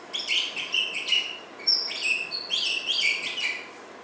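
Dry-erase marker squeaking on a whiteboard while figures are written: a quick run of short, high squeaks, one per stroke, with a short break about one and a half seconds in.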